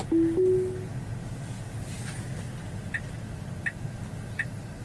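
A Tesla's two-note rising chime sounds about half a second in, the chime it plays when Autopilot/FSD engages. About three seconds in, the turn signal starts ticking at a little under 1.5 ticks a second, over a steady low cabin hum.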